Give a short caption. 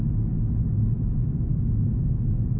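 Airbus A330-300 cabin noise on final approach: a steady low rumble of engines and airflow.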